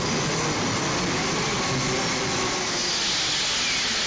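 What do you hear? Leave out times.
Modified pulling tractor's engine running loud and steady at full power while it drags the weight-transfer sled.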